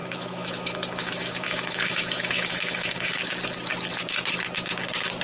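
Spoon stirring thick honey and oyster sauce in a small plastic bowl: a rapid run of wet clicks and smacks that grows louder about one and a half seconds in.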